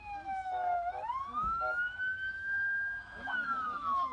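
Police siren wailing: a slow tone that falls, rises again over about two seconds, then starts to fall, with a faster pulsing siren tone overlapping it in the middle and near the end.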